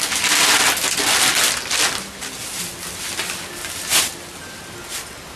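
Clear plastic bag crinkling and rustling as a plastic model horse is pulled out of it, densest early on, followed by a few short, sharp rustles.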